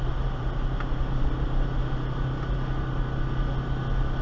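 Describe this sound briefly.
Ford Festiva's stock 63 hp four-cylinder engine running steadily in gear while towing a trailer, heard from inside the small car's cabin as a low, even drone with road noise.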